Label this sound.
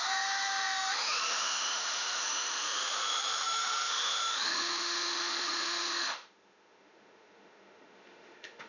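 power drill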